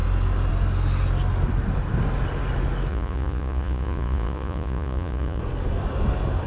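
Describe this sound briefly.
Wind rumble and road noise from riding an electric bicycle along a road.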